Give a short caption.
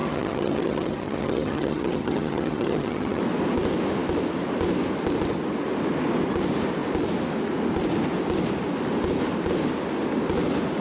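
Professional fireworks display.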